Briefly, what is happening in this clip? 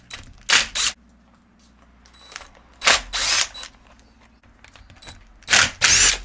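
Cordless impact driver run in short bursts, in three pairs, backing out the bolts that hold the plastic fork guard on a motocross fork lower.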